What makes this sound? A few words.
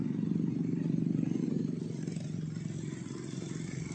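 truck engine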